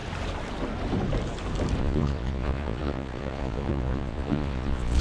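Wind buffeting the microphone over choppy water lapping around a small boat, with a brief sharp swish near the end.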